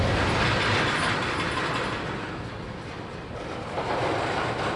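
Freight tank cars rolling past on the rails, with wheels clicking and rumbling over the track. A heavy low rumble fades out within the first second.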